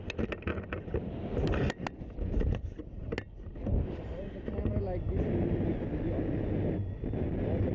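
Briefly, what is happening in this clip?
Airflow buffeting the action camera's microphone in flight under a paraglider: a loud, steady wind rumble.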